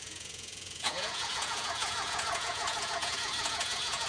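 1976 Lancia Scorpion's Fiat twin-cam four-cylinder engine being cranked over by its starter motor after six years of sitting. A sharp click about a second in as the starter engages, then a fast, even, rhythmic churn of cranking.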